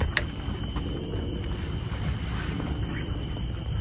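Crickets chirping steadily in a night garden, a high continuous trill, with a couple of sharp clicks just after the start.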